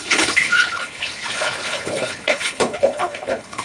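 White broiler chicken giving short, low clucks over a steady hiss of background noise.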